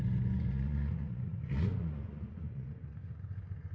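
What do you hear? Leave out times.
1968 Triumph GT6 Mk1's straight-six engine running through a newly fitted Bell stainless steel exhaust, idling and revved up and back down several times.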